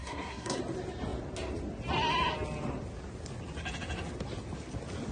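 Sheep bleating: one clear bleat about halfway through, then a fainter one shortly after, over a low rumble.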